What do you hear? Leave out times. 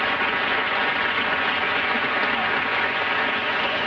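Large audience applauding steadily.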